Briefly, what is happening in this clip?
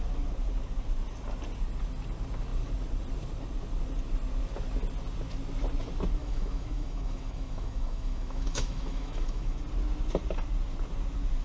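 Ford Ranger FX4 driving over a rough dirt trail, heard from inside its cabin: a steady low rumble from the engine and drivetrain.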